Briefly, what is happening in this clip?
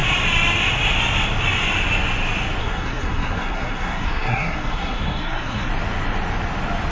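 Steady low background rumble.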